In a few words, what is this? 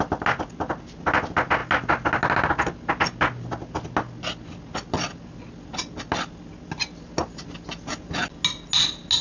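kitchen utensils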